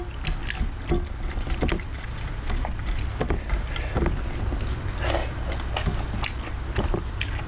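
A person eating close to the microphone: an irregular run of short chewing and mouth clicks over a steady low rumble.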